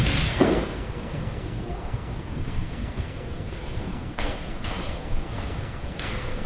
Stadsbibliotheek, Mechelen, België - Stadsbibliotheek Mechelen
[Zoom H4n Pro] Sounds from the balcony in the main hall of the Mechelen public library